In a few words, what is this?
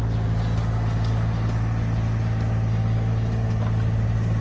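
excavator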